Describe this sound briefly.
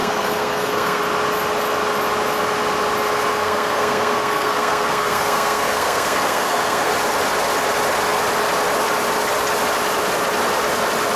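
Four-row rice combine harvester running under load, its engine and cutting and threshing machinery making a loud, steady drone as it harvests lodged rice.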